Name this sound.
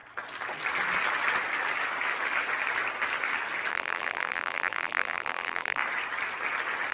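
applause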